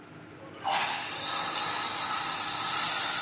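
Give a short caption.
Hot oil tempering with dried red chillies poured into dal, sizzling in a sudden loud hiss.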